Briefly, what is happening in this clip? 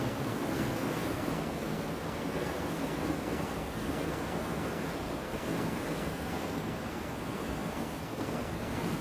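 Storm wind blowing across the microphone together with the rush of rough sea and waves breaking alongside a ship, a steady, dense noise. A faint steady low hum runs underneath.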